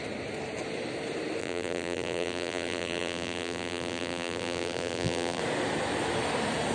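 Steady rushing hum of motor traffic on the street, slowly growing louder.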